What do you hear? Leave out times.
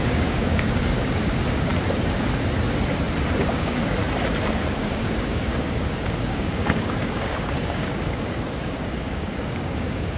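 Muddy floodwater rushing down a rocky canyon streambed.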